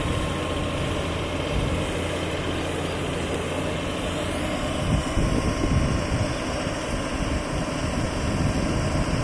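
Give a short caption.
Diesel engine of a truck-mounted Putzmeister concrete boom pump running steadily, driving the hydraulics while the boom unfolds.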